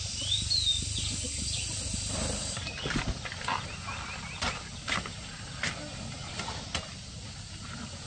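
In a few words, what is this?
insects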